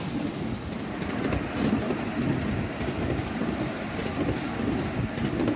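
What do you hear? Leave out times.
Steady rumble and clatter of a miniature railway train running on its track, heard from a seat on board.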